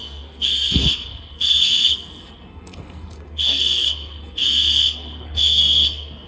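Building fire alarm sounding: a high-pitched beep repeating in the temporal-three evacuation pattern, three half-second beeps, a short pause, then three more.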